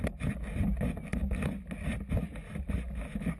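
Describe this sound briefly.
Strong gusty wind buffeting the camera microphone in loud, irregular rumbles.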